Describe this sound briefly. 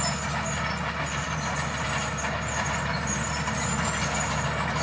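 Komatsu D41PX crawler bulldozer's diesel engine running steadily under load as it pushes soil.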